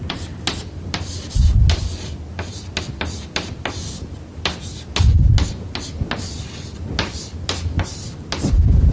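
Chalk writing on a chalkboard: quick taps and short scratching strokes as numbers are written. Three dull low thumps come in between, the loudest about halfway through.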